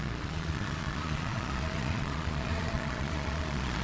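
Motor scooters and cars running in city street traffic: a steady low engine rumble with road noise.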